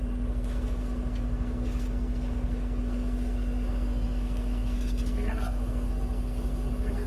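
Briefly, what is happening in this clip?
Semi truck's diesel engine running with a steady low drone and hum, heard from inside the cab.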